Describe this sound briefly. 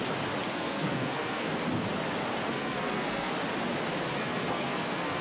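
Tsunami floodwater rushing through a town street: a steady, loud wash of churning water, with a few faint knocks of debris in it.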